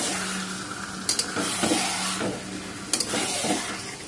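Metal spatula stirring and scraping chicken pieces through sizzling masala in a metal kadai, with two sharp knocks of the spatula against the pan, about one and a half seconds in and again about three seconds in.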